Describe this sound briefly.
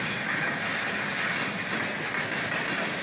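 Train of flatcars loaded with old railway ties rolling past on the rails.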